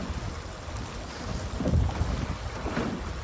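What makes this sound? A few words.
wind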